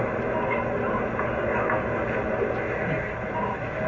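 A few light clicks of beads being set onto the pegs of a wooden board, with a sharper click just after the start, over a steady room hum.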